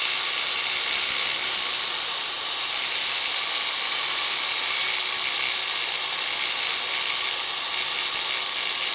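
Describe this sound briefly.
Handheld power drill running with a high whine as its bit is pressed at an angle to widen a hole in a PVC pipe cap.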